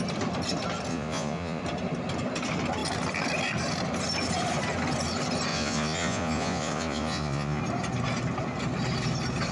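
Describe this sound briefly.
Hyundai R220LC-7 crawler excavator's diesel engine running steadily.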